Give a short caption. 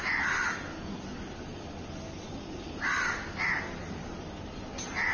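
Crow cawing.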